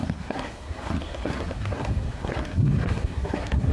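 Footsteps of a hiker walking over a bare granite slab: irregular footfalls, scuffs and taps on the rock with low thuds.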